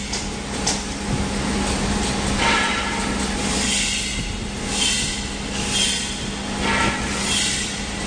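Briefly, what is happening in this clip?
Toy filling line (BC560 stuffing machine with BC502-3) running.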